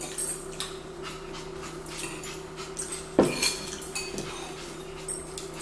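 Spoons clinking against ceramic bowls with small eating sounds during a meal of spaghetti and meatballs, over a steady low hum. One louder, short sound that falls in pitch comes nearly three and a half seconds in.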